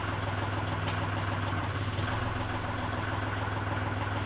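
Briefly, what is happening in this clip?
Kubota L3560 tractor's diesel engine idling steadily while the new top-and-tilt hydraulic cylinders are worked to purge air from the lines. A few faint clicks come now and then, and the engine note shifts slightly a few times.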